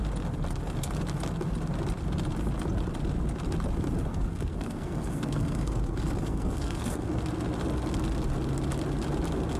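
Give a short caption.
Car driving on wet roads in the rain, heard from inside the cabin: a steady hiss of tyres and rain over a low road rumble.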